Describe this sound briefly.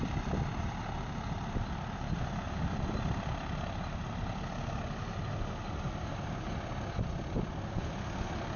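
Combine harvester running steadily as it cuts and threshes rice, its engine a continuous mechanical drone.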